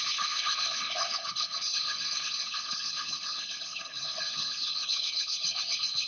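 Wood lathe spinning a large wooden wine-bottle blank while a hand-held tool works its neck: a loud, steady, high rasping with a fast, even chatter.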